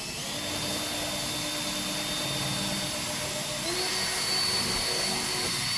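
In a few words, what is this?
electric motor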